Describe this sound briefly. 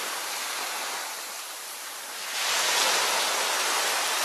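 Small waves breaking and washing up a sandy beach. A steady hiss of surf eases off.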